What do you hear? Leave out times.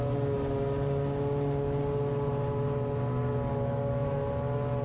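Tractor and PTO-driven forage harvester running hard while chopping hay, a loud, steady mechanical whine.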